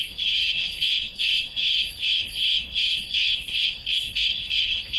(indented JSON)
{
  "title": "Parque Natural Municipal Montanhas de Teresópolis, Petrópolis - RJ, Brasil - Cicadas",
  "date": "2014-12-22 19:00:00",
  "description": "Cicadas singing in a summer afternoon",
  "latitude": "-22.36",
  "longitude": "-42.96",
  "altitude": "920",
  "timezone": "America/Sao_Paulo"
}